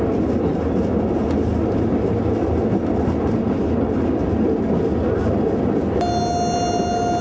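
Vintage diesel railcar running along the track, heard from the driver's cab: a steady engine drone and rail rumble. About six seconds in, a steady high tone sets in suddenly and holds.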